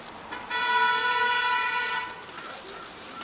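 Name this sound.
car horn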